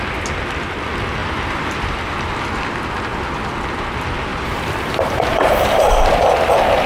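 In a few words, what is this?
whisper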